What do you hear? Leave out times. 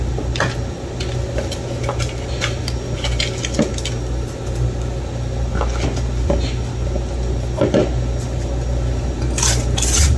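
Crushed ice being scooped and hand-packed into balls in a stainless steel bowl: scattered crunches, short scrapes and clinks of ice against the metal bowl. A steady low hum runs underneath.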